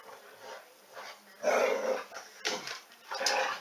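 A dog barking: a few loud barks in the second half.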